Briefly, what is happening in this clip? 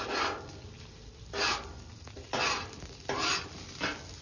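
Frozen steak fries on an oiled, hot Camp Chef Gridiron steel griddle top.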